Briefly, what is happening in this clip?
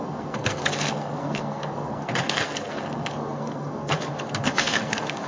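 Empty plastic feed pails knocking and clattering as they are stacked and carried, with footsteps crunching on snow.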